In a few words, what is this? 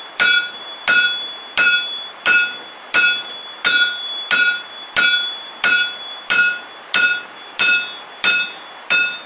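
hammer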